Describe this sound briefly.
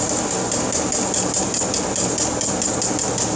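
Dried chives being shaken from a plastic spice shaker over a mixing bowl.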